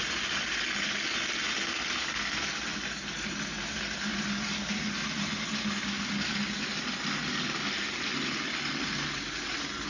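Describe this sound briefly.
Battery-powered Plarail C61 20 toy steam locomotive running laps on plastic track.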